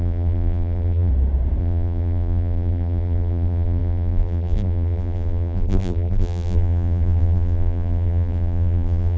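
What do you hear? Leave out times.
Several Liugong single-drum road rollers driving in file, their diesel engines giving a steady, deep rumble.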